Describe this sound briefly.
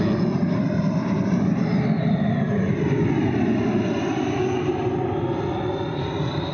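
JETFAN-120 PRO electric ducted fan with its HET 800-73 motor, in a flying RC jet model, running steadily with a loud rushing whoosh. The sound takes on a phasing sweep that dips and rises again as the jet passes.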